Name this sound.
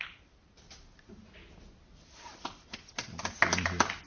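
snooker balls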